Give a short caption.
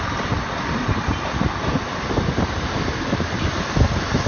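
Diesel multiple units pulling out of the station: the CrossCountry Voyager's underfloor diesel engines throttle up as it departs, with clatter and clicks from the train.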